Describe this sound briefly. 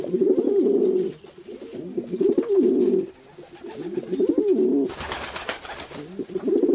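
A flock of feral pigeons cooing continuously, a low warbling chorus. Several loud rushing bursts of wing flapping come through it as birds take off and land.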